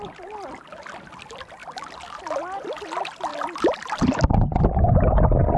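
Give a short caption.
Spring water bubbling up out of the creek bed, gurgling at the surface.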